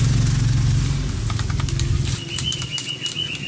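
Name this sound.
motorcycle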